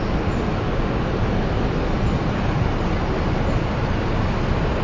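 The Marsyangdi river's water rushing, a steady, unbroken hiss-like noise.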